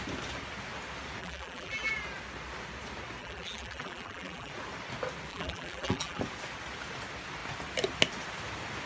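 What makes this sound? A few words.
cat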